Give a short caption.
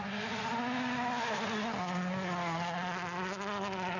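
Toyota Yaris WRC rally car's 1.6-litre turbocharged four-cylinder engine at high revs over gravel. Its pitch dips and climbs again with each gear change and lift.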